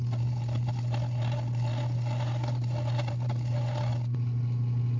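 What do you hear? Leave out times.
Wood lathe running with a steady hum while a gouge cuts a spinning shoestring acacia crotch bowl blank, with uneven scraping as the shavings come off.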